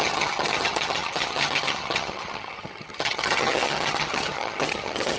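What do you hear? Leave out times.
Night-time mascletà fireworks: aerial shells bursting with crackling stars, a dense, rapid run of sharp bangs one after another.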